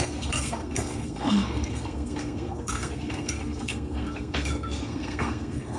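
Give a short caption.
Two people eating instant ramen noodles: forks clinking and scraping on plates and wet slurps of noodles, in short scattered clicks and scrapes over a faint steady hum.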